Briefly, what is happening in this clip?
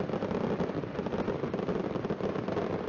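Fireworks fired in a dense barrage: a loud, continuous rattle of overlapping bangs and crackles with no break between shots.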